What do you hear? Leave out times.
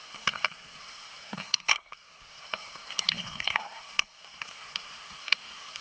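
Water sloshing and splashing against a GoPro's waterproof housing bobbing at the surface of a pool, with many sharp droplet clicks over the steady hiss of a small waterfall. The sound drops and goes dull for a moment several times as the camera dips under.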